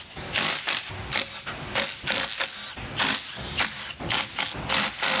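A powered wrench firing in many short bursts, a few each second, as it works on tight oil pan Torx bolts.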